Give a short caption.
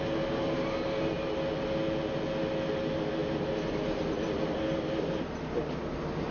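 Cabin sound of a 2010 Gillig Low Floor BRT transit bus under way, its Cummins ISL diesel and Allison B400R automatic transmission running with a steady rumble.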